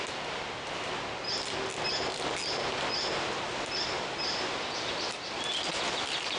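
Woodland ambience with a small bird repeating a short high chirp about twice a second, and a brief run of high bird notes near the end.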